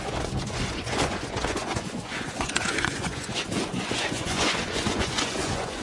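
Footsteps crunching in snow at a walking pace.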